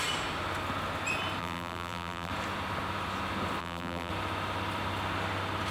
vancouver, davie street, subway construction
sound of work at a big street construction for the new vancouver airport subway
soundmap nrw: social ambiences, art places and topographic field recordings
davie street corner to mainland